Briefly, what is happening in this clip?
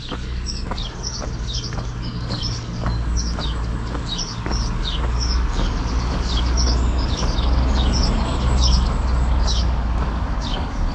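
Small songbirds chirping rapidly and repeatedly in short high notes, over a steady low rumble.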